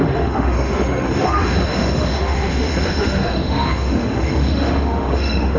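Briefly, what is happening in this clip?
Trolley car running on rails, heard from inside the car: a steady deep rumble of wheels and motors, with thin high-pitched wheel squeal coming and going as it rounds a curve.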